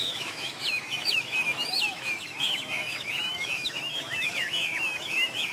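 Many caged songbirds chirping and singing at once: a dense chorus of quick, high calls overlapping without a break.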